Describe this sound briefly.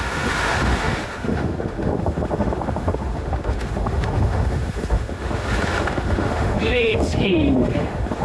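Wind noise on the microphone and skis hissing and scraping over packed snow during a downhill run, a steady rushing sound throughout.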